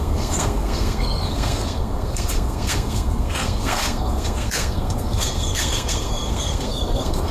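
Rustling and creaking clicks of a leather seat cover being worked down over a bench seat frame, with one sharp click about halfway through. Small birds chirp briefly early on and then in a run of quick high chirps in the second half.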